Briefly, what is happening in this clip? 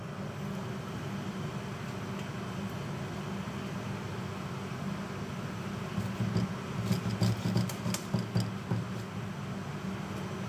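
Steady hum of a commercial kitchen's ventilation, with scattered clinks and knocks from handling a stainless steel bowl.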